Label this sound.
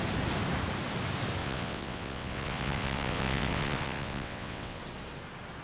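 water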